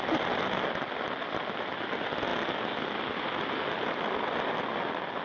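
Steady rain, an even hiss thick with the small ticks of individual drops.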